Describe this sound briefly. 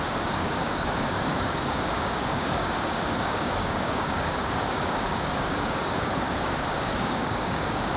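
Creek water rushing: a steady, even noise that doesn't change.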